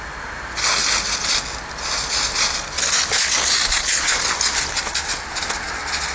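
Quick crunching footsteps in snow. They start about half a second in, are thickest in the middle and thin out near the end, over a steady low rumble.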